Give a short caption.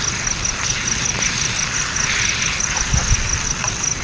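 Steel spoon stirring and scraping thick carrot halwa in a clay pot, with scattered clicks, over the steady, fast-pulsing chirp of crickets.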